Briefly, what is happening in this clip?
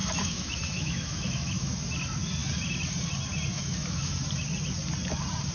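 Steady outdoor background of a low hum and a high even hiss.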